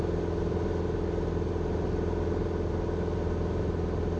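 Grumman Tiger's four-cylinder Lycoming O-360 engine and propeller droning steadily in flight, heard from inside the cabin.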